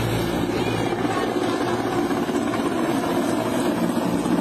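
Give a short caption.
Mi-17-type military transport helicopter flying low and coming in to land, its rotor and turbines making a loud, steady noise.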